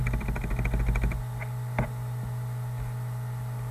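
Computer mouse: a quick run of small scroll-wheel ticks lasting about a second, then a single button click about two seconds in. A steady low electrical hum runs underneath.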